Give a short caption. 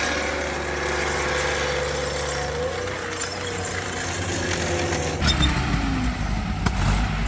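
Tank engines running as heavy tracked armoured vehicles drive past, a deep steady drone under a noisy rumble. The sound changes abruptly a few times.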